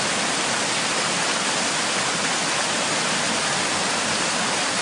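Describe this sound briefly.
Rushing floodwater: a swollen, overflowing river running fast, making a steady, even rush.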